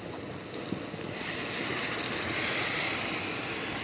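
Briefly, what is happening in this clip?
A little water poured into tomato-onion masala frying in hot ghee in a pan, sizzling as it hits the hot fat.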